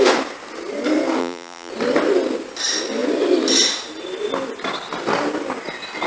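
A pigeon cooing, a low humped coo repeated about once a second, with a couple of short high chirps near the middle.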